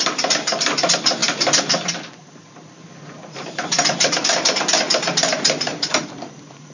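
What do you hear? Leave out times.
Tom Thumb locomotive running on compressed air, its cylinders exhausting in rapid, even chuffs with the clatter of the side rods.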